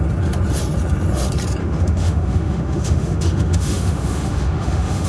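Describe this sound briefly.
Steady low rumble of the Tesla Model X's climate fan blowing warm air in the cabin, with faint scattered crackles from the car's fireplace mode, a recorded crackling fire played through the car's speakers.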